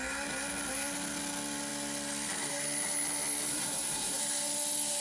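Drag car's engine held at high, steady revs during a burnout, with a thin high whine slowly rising above it.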